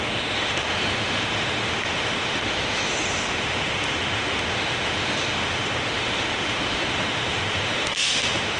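A single sharp shot from a VX100 air rifle about seven and a half seconds in, with a short fading tail, over a steady hiss of forest ambience.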